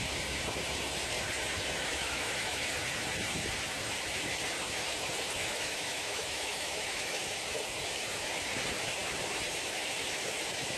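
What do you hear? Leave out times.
Torrential cloudburst rain pouring onto a street, a dense, steady hiss of rain.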